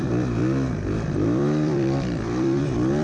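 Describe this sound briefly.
Single-cylinder four-stroke engine of a 2007 Yamaha YZ450F snowbike, ridden through deep powder.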